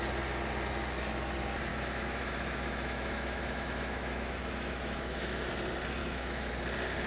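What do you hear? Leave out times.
Compact utility tractor's diesel engine running steadily as the tractor moves up to the stump on its loader forks. A faint high whine sits over the engine drone at times.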